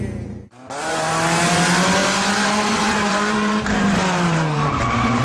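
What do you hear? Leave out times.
Car engine running, heard from inside the cabin.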